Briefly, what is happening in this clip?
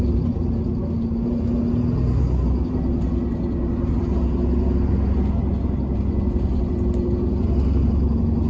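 Interior sound of an ADL Enviro 400 double-decker bus on the move: its diesel engine and ZF automatic gearbox running as a steady low rumble under the floor.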